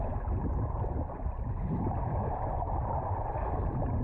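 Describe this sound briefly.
Sea water sloshing and splashing over a camera held by a swimmer doing front crawl in ocean swell.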